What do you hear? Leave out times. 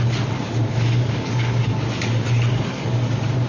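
Soft grass broom swishing across a hard floor in short sweeping strokes, over a steady low hum.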